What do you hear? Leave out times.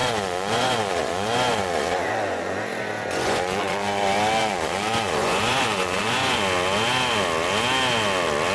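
Two-stroke chainsaw running hard as it rips lengthwise along a felled damar log, its engine pitch wavering up and down as the chain bites.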